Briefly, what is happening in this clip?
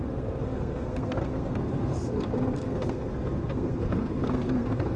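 Car driving slowly over a bumpy, snow-covered dirt road, heard from inside the cabin: steady engine and tyre noise with a few sharp knocks and rattles from the bumps.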